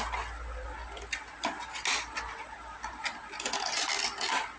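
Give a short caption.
Cardboard box and clear plastic packaging tray being opened and handled: irregular clicks, taps and crinkles of plastic and card.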